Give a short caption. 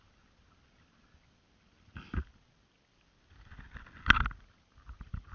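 Muffled knocks and bumps picked up underwater by a GoPro in its waterproof housing as the magnet-fishing line it rides on is dragged over the silty dock bottom. They come scattered and sudden.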